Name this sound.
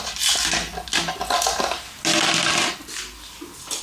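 squirrel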